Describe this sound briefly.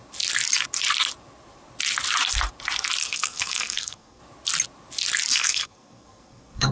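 A metal spatula scraping and crunching pieces of broken lipstick into a small glass cup, in about a dozen short strokes.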